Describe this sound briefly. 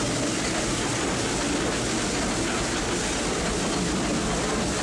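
Steam locomotive running along the line: a steady, loud rush of steam and running-gear noise with no distinct beats.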